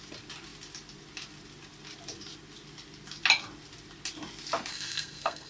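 Pork-and-cabbage patties sizzling faintly in oil in a frying pan, with scattered clicks and scrapes of a wooden spatula and fork against the pan and a plate, the sharpest about three and a half seconds in and several more in the second half.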